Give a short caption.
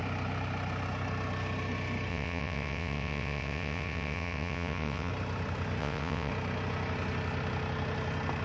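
Kubota DC-70 combine harvester's diesel engine running steadily at idle while grain is bagged from its outlet.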